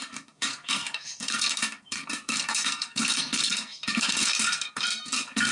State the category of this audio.
Soundscapes > Other